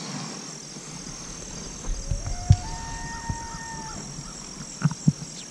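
A single elk bugle: one call that climbs in steps to a high whistle and holds it for about a second, a couple of seconds in. A few soft thumps follow near the end.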